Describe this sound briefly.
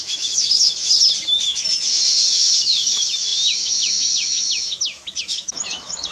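Baya weavers chattering.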